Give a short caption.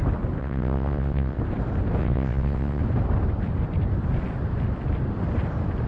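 Wind buffeting a GoPro's microphone at cycling speed: a steady, loud rushing noise.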